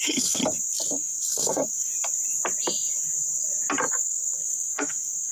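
Steady high-pitched drone of insects from the riverbank forest, with a dozen or so short sharp knocks and clicks scattered through it as fishing gear is handled in a wooden boat.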